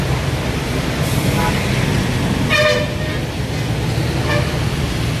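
Road traffic with a steady engine rumble and short vehicle horn toots, the loudest about two and a half seconds in.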